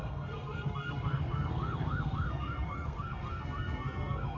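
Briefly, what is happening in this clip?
Emergency vehicle siren in a fast yelp.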